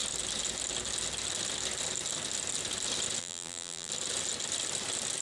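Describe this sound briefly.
Hail falling.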